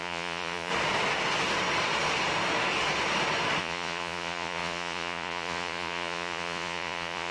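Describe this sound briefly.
Boeing 737-800's CFM56-7B turbofan engines running at ground idle: a steady jet whine with several high tones over a rushing noise.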